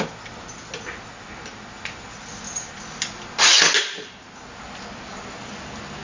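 Ryobi nail gun firing a nail into wood: one loud, sharp shot with a double crack about two-thirds in, after a few faint clicks from handling the tool against the workpiece.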